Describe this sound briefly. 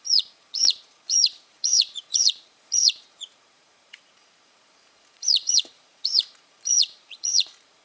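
Baby chickens peeping: short, high peeps in quick runs of two to five.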